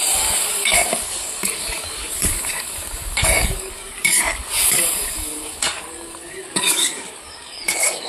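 A metal ladle stirring curry in a metal wok, scraping and knocking against the pan about once a second, over a steady sizzle of the simmering curry.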